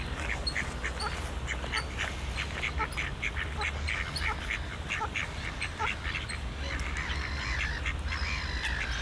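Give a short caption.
Ducks quacking on and off, mixed with many short chirps of small birds, over a steady low rumble.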